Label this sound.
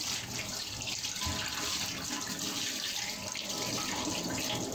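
water tap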